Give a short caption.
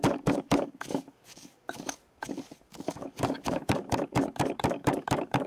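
Wooden pestle pounding chopped green onion, garlic and salt in an enamel bowl.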